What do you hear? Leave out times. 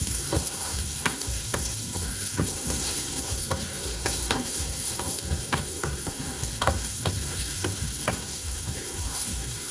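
Diced onion and garlic sizzling in hot oil in a nonstick frying pan, stirred with a wooden spoon that taps and scrapes against the pan again and again.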